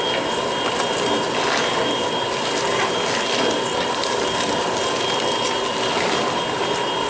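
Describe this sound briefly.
Vincent shredder-screw press running steadily with a constant whine, its screw and breaker bar crushing produce waste, including celery in a plastic bag, with irregular cracks and crunches.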